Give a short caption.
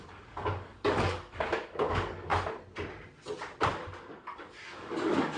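A metal ladder being dragged and shifted out from among stored bikes, clanking and knocking against the wall and the things around it in an irregular run of clatters and bangs.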